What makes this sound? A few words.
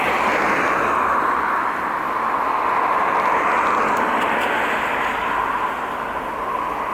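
traffic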